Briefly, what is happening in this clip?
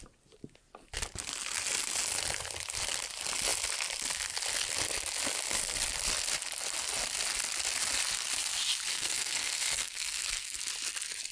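Clear plastic wrap being peeled and torn off a cardboard headphone box by hand.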